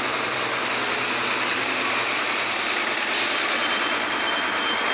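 An old truck's diesel engine running steadily at low speed, a loud continuous clatter and rumble.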